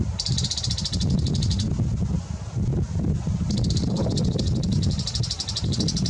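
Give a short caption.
Male bull-headed shrike giving its loud, high-pitched territorial call (takanaki).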